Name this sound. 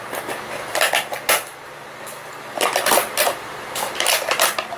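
plastic packaging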